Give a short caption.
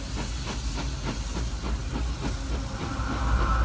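Long coal train of empty steel hopper wagons rolling past close by: a steady rumble of wheels on the rails.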